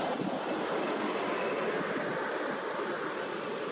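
Steady rushing outdoor noise, slightly louder in the first half-second and then even, the kind made by wind through forest trees and on the microphone.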